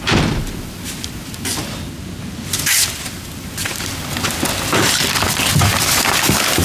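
A door opening, then a man's footsteps across a room and the rustle of newspaper pages. A louder noisy sound comes about three seconds in, and the steps and rustling get busier over the last few seconds.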